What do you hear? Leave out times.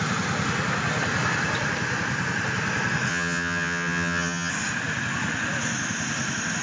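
Miniature live-steam locomotive hissing as steam escapes, a steady rushing hiss with a high whistling edge.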